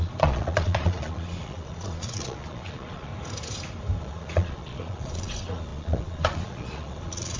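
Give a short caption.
Small kitchen knife cutting peeled raw potatoes into large chunks held in the hand, with irregular crisp cuts and pieces dropping into a plastic bowl. A low steady hum runs underneath.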